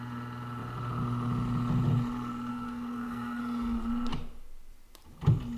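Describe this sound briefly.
Power-Pole shallow-water anchor's electric hydraulic pump running steadily as the 8-ft blade is cycled up and down to purge air from the hydraulic lines.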